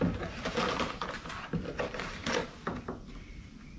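Irregular clicks, taps and scraping as a navigation light's wire is pulled through a small hole in a plastic kayak hull and the light is worked into the hole. The handling noise dies down after about three seconds.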